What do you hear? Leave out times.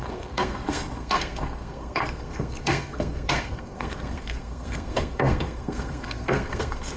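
Wooden spatula stirring vegetables and meat in a stainless steel pot, with repeated clacks of the spatula against the pot's side over a steady sizzle.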